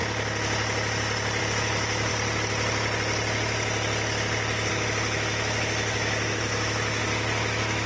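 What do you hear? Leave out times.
Tractor's diesel engine running steadily, heard from the driver's seat, with a deep low hum.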